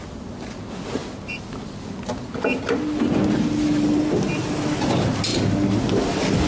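KONE traction elevator (1998 installation): a sharp clunk about two and a half seconds in as the car's sliding doors shut, followed by a steady hum of the elevator's machinery that carries on to the end.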